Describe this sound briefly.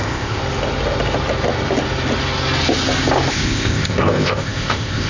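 Car being refuelled at a petrol-station pump, with steady pump and forecourt noise and scattered clicks and knocks of the fuel nozzle being handled.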